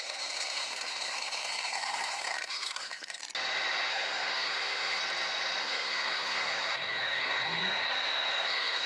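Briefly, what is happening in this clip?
An electric welding arc crackling steadily in long runs as steel is welded.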